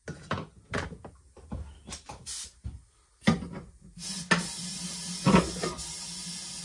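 Workshop handling noises: a string of clicks and knocks, then a steady hiss lasting about two and a half seconds.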